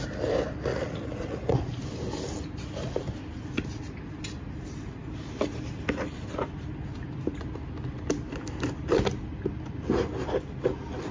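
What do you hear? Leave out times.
Scissors snipping and sliding through a plastic courier mailer, with plastic and paper rustling as the parcel is handled, and scattered sharp clicks and knocks throughout.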